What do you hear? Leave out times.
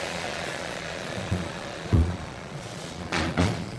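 Electric hand router spinning down after cutting.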